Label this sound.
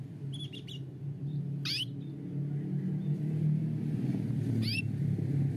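canary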